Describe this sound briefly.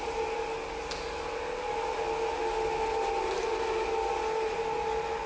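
Atmospheric intro of a dark psytrance track: sustained droning tones over a steady low rumble, with no beat.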